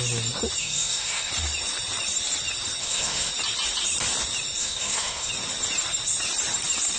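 Night-time insect chorus, a steady high-pitched trilling, with one sharp click about halfway through.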